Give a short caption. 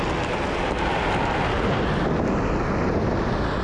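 Wind rushing over the microphone and the tyre rolling on pavement as a Onewheel GT-S rides along, with a thin hub-motor whine that wavers up and down with speed.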